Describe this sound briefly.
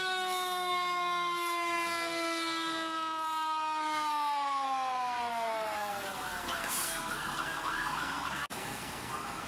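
Fire engine sirens.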